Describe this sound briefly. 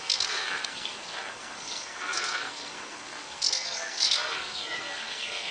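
Swallows twittering at their nests: many short, high chirps and a few quick trills throughout, over a steady background hiss.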